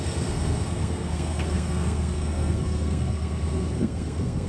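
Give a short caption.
Passenger train running, heard from an open coach door.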